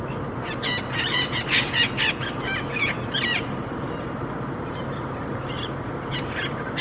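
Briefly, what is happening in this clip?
A flock of Abaco parrots.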